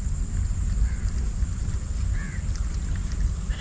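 Wind buffeting the microphone in a steady rumble, with a short faint bird call about two and a half seconds in.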